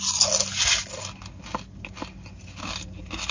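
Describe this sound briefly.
Cool Ranch Doritos tortilla chips being chewed, a run of sharp crunches and crackles.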